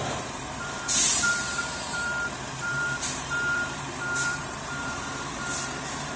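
A vehicle's reversing alarm beeping steadily at one pitch, about three beeps every two seconds, starting about a second in. A few short hisses come and go over it, and a low steady hum runs underneath.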